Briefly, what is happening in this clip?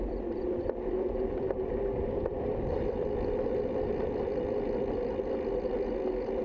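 Bike rolling along a paved lane: a steady rumble and hum, with frequent small rattles and knocks.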